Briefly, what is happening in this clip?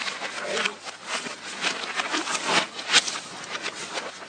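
Girls' voices played backwards, unintelligible, broken up by frequent clicks, rustles and knocks from movement.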